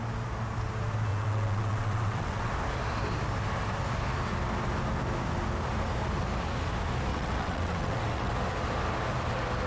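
Steady mechanical background noise: a continuous hiss with a low hum that eases about two seconds in, and a faint high whine throughout.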